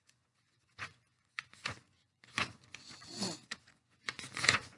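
A sheet of paper being handled and folded: several short rustles and crinkles of the paper, the loudest near the end.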